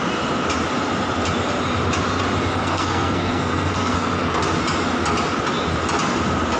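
Steady mechanical running noise with a steady tone, broken by irregular sharp metallic clicks and knocks about once a second.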